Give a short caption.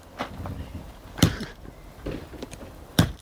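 Sledgehammer smashing a calculator on gravel ground.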